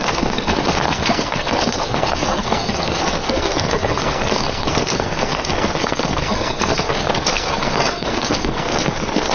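Hoofbeats of horses travelling along a road: a continuous, uneven clip-clop of many overlapping hoof strikes.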